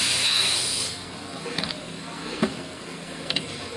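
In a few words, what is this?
hose fitting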